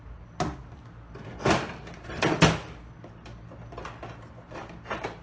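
Handling noise of a dried-up tube of super glue gel being worked open: about six sharp clicks and knocks, loudest about two and a half seconds in.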